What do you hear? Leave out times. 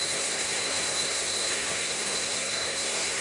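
Eureka Forbes 800-watt handheld vacuum cleaner running steadily as its brush nozzle sucks dust off a cylindrical air-purifier filter: an even rushing noise with a thin high whine.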